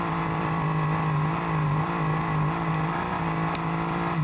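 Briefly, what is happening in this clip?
Winged sprint car's engine running hard on a dirt oval, recorded on board.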